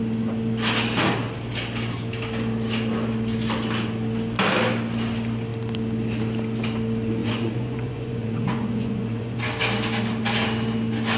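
Scattered knocks and clatter of things being set down and handled on a kitchen counter, the loudest about four and a half seconds in and a busier run near the end, over a steady electrical hum from kitchen equipment.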